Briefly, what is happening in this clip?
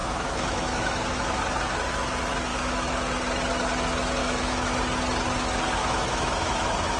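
Turbo-intercooled diesel engine of a Mitsubishi Colt Diesel truck idling steadily, with a diesel knock.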